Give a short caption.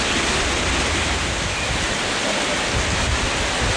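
Steady outdoor hiss at a railway station.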